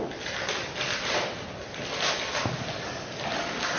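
Wrapping rustling in irregular short crinkles as a small gift is handled and opened in the lap, after a brief louder sound right at the start.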